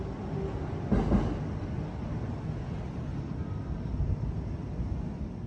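Train running on the elevated railway tracks overhead: a steady low rumble, louder for a moment about a second in.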